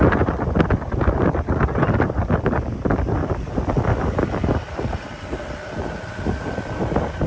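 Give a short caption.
Heavy wind buffeting the microphone in gusts, over a dual-cab 4WD ute's engine running as the ute drives slowly through soft beach sand.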